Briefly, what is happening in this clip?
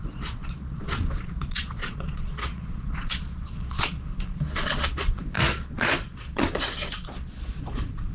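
A person chewing and crunching food close up: irregular crunches and wet mouth clicks.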